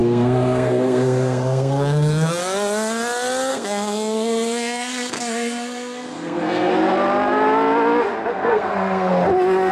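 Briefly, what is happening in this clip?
Racing car engines on a hill climb at full throttle, revs climbing and dropping in steps through a run of gear changes.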